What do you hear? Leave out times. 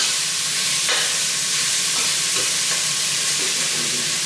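Pork ear pieces sizzling as they sauté in hot oil with garlic, onion and ginger, while a utensil stirs them and knocks against the pot now and then.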